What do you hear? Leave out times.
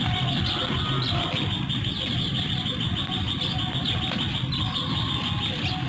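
Birds chirping continuously, with a few faint clicks.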